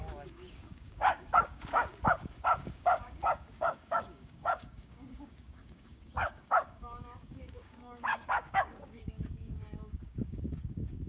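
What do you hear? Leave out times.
A dog barking in runs.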